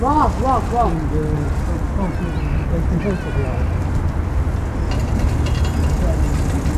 Bridge, Zoetermeer
Bridge on soundwalk